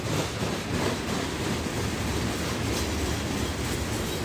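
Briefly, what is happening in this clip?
Freight cars of a long mixed freight train rolling past: a steady rumble of steel wheels on rail, with clickety-clack as the wheels cross rail joints.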